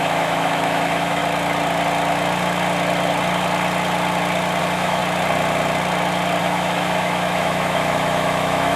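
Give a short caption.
BMW M4's twin-turbo straight-six idling steadily through its quad-tip exhaust, running cold with vapour coming from the tips.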